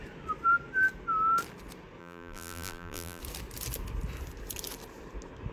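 A person whistles a short phrase of four notes about half a second in, the last note held a little longer. Then clear plastic sleeves crinkle and rustle in a quick run of crackles as they are handled.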